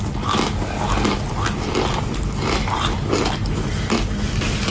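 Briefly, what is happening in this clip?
Close-up mouth sounds of chewing baked cornstarch chunks: irregular crisp crunches and wet chewing, with hands crumbling into loose cornstarch powder.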